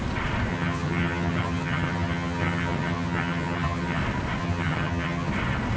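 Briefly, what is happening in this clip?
Steady rushing flight-deck noise of an Embraer 175 jet on approach: airflow and engines, with rain on the windshield and the wipers running.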